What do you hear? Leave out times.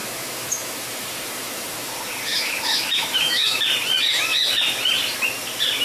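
Small birds twittering.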